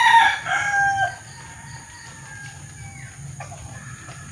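A rooster crowing once, the call ending a little over a second in.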